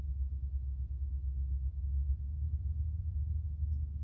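Steady low background rumble with no change in it, and a faint single click about four seconds in.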